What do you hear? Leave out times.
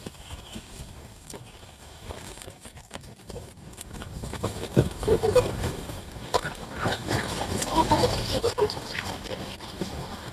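A person eating.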